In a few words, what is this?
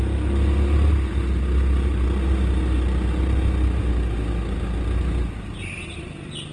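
go-kart engine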